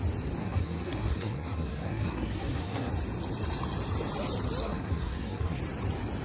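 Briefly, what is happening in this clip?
Wind rumbling on the microphone over the steady wash of small waves on a sandy beach.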